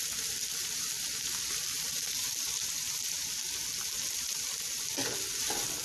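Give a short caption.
Mixed vegetables sizzling in ghee in a granite-coated frying pan.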